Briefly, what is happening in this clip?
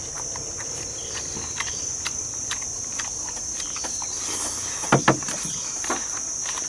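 A steady, high-pitched drone of insects.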